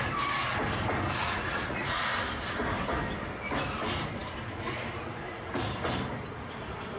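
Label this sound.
freight train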